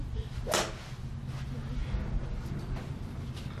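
Golf club striking a teed ball off a driving-range mat: one sharp crack about three quarters of a second in.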